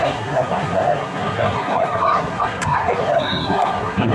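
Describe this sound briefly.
Indistinct shouting and calling from many voices of youth football players and sideline spectators, short overlapping shouts with no clear words.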